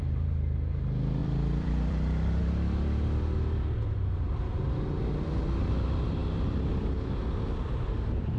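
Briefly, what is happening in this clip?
Honda NC750X's parallel-twin engine heard from onboard while riding, its pitch climbing and falling back several times with the throttle, over a steady rushing noise.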